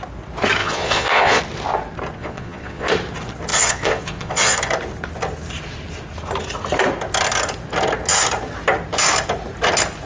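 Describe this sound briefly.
Irregular clicks, scrapes and metallic knocks of hand work on a drinking fountain's sheet-metal chiller cabinet and its fasteners.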